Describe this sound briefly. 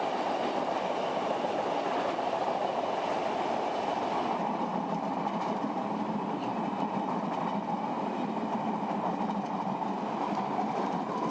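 Odakyu 1000 series electric train running at speed, heard from inside a carriage: steady wheel-on-rail running noise with occasional clicks.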